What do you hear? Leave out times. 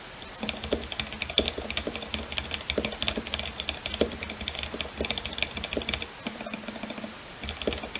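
Fast typing on a Mercutio 40 mechanical keyboard fitted with lubed and filmed Alpaca linear switches and foam between bottom plate and PCB.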